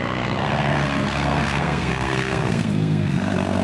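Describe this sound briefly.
Racing quad bike engines revving hard and backing off, their pitch rising and falling again and again with throttle and gear changes, more than one engine at once.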